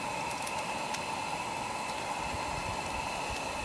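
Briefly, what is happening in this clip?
Steady background hiss with a faint, high, steady whine running through it, and a few faint ticks; no distinct event stands out.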